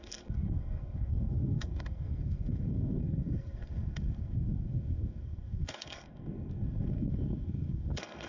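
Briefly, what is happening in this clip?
A jon boat's motor running with a steady drone as the boat pushes through brush.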